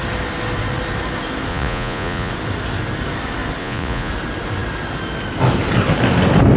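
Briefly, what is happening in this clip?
Thunder from a lightning strike.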